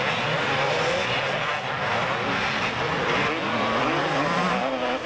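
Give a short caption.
Several 250cc two-stroke motocross bikes racing, their engines revving up and down and overlapping as riders go through jumps and turns.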